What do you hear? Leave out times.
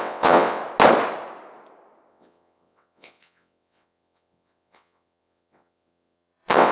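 Pistol fired in rapid strings: a volley of about six quick shots, four more evenly spaced.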